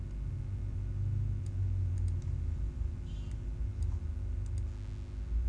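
Steady low rumble of recording background noise with a faint hum, and a handful of faint computer mouse clicks as the folder list is scrolled.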